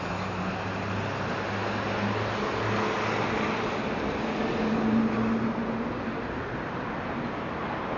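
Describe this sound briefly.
Road traffic.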